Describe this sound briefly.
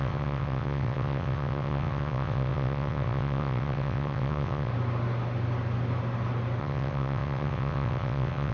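Electric fan running with a steady low hum.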